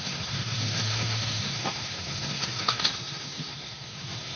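Steady sizzling hiss from a hot metal kuih bahulu (achu paniyaram) mould pan heating over a fire, with a few faint ticks in the middle.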